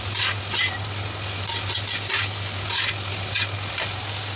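A metal spatula scraping and stirring chicken gizzards around a wok in irregular strokes over a light sizzle of frying, with a steady low hum underneath.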